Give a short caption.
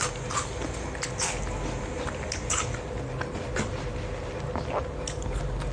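Close-miked biting and chewing of watermelon: scattered crisp, wet crunches and mouth clicks.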